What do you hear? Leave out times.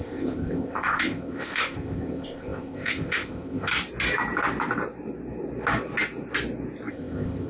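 Metal chopsticks knocking and scraping against a metal pan as pieces of pork are stirred in water, a dozen or more sharp clicks at uneven intervals over a steady low noise.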